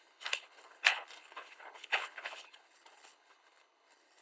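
Paper rustling as a printed instruction booklet is picked up and handled: a run of short rustles and crinkles, the sharpest about a second in.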